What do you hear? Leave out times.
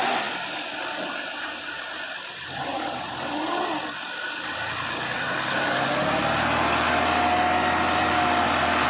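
Farm tractor engine running under load while the tractor works a rear blade through loose soil.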